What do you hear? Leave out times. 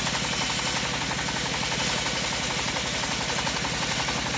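Homemade bandsaw running steadily while its blade cuts lengthwise through a teak log.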